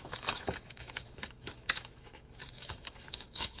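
Paper being torn and crinkled by hand, an irregular run of small crackles and snaps with a short lull in the middle.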